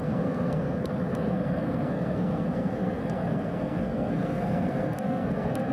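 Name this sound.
jet engine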